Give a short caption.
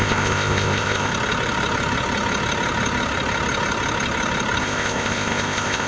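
The diesel engine of a 2001 International conventional school bus running steadily.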